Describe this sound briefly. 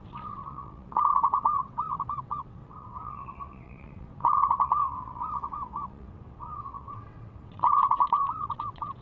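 Zebra dove (perkutut) singing.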